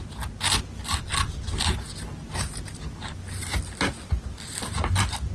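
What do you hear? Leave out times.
Metal fork cutting through a crisp, syrup-topped pancake and tapping and scraping on the plate beneath.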